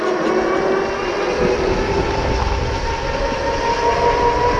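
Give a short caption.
Super73 S2 electric motorbike's rear hub motor whining under power, its pitch rising slowly as the bike gathers speed. Wind rumbles on the microphone underneath.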